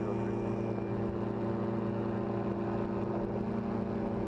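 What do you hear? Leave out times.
Powered parachute's engine and propeller running steadily in level flight, heard from the cart.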